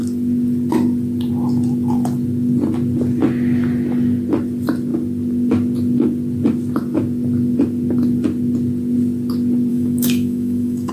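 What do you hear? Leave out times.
Biting and chewing a soaked block of white Turkestan chalk: many short, sharp crunches and clicks at irregular intervals, over a steady low hum.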